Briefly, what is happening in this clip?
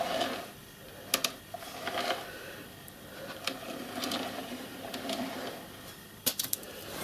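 Heavy sawn steel tram-rail pieces being picked up and set down on a wooden bench, giving scattered knocks and clunks.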